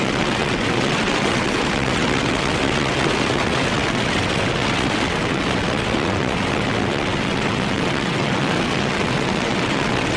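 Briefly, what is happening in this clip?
Loud, steady wind rush over the microphone of a Harley-Davidson Road King at road speed, with the bike's V-twin engine droning steadily underneath.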